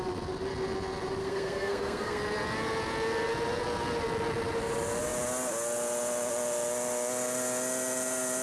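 Racing superbike engine at high revs, heard from on the bike with heavy wind rush, its pitch climbing slowly. About five and a half seconds in it switches abruptly to another bike, a Ducati Panigale V4 R superbike, holding a steady high-rev note.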